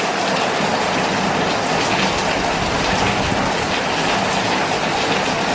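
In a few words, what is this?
rain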